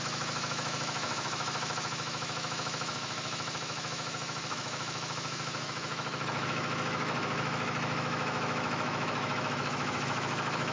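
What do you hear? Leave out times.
A few knocks.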